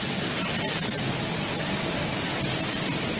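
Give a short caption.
Automatic aluminium profile cutting saw running between cuts, not cutting: a steady whirring hiss with a low hum and a few faint clicks.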